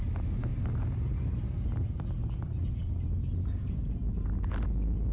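Loud, steady low rumble of a moving vehicle during a ride through market traffic, with a few faint clicks.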